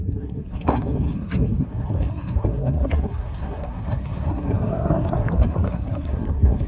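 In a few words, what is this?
wind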